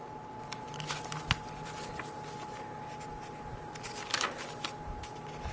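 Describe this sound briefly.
Paper pages and tags of a handmade junk journal rustling and sliding as they are turned by hand, with a few short sharp ticks of paper and card knocking together, over a faint steady hum.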